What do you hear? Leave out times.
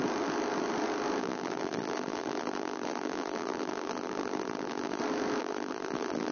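Game-drive vehicle's engine idling with a steady hum.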